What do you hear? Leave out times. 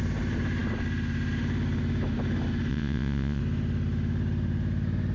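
Honda Africa Twin's 998 cc parallel-twin engine running steadily under way on a dirt track, with a dual-clutch automatic gearbox.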